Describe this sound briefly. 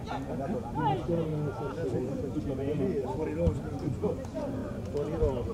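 Indistinct voices of players and spectators calling out during an outdoor football match.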